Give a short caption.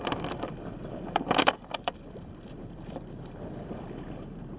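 Boat motor running, with wind on the water.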